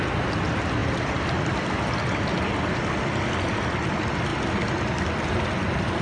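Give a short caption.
Steady rush of shallow river water close to the microphone.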